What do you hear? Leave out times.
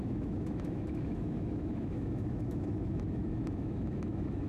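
Steady cabin noise inside an Airbus A320-232 on approach to land: the wing-mounted IAE V2500 turbofans and the rush of air past the fuselage, heard from a window seat over the wing. A low, even rumble that holds steady throughout.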